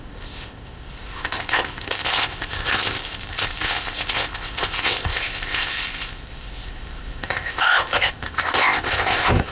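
A sealed trading-card hobby box being torn open, its wrapping and cardboard crackling and crinkling in irregular bursts, with the foil packs inside rustling; the loudest tearing comes near the end.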